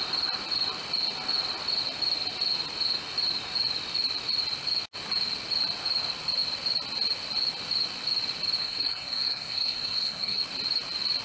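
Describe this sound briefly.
Night insects, crickets, chirping in a steady, evenly pulsing high-pitched rhythm.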